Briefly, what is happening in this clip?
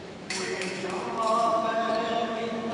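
Choir singing Gregorian chant in the large stone interior of Notre-Dame cathedral.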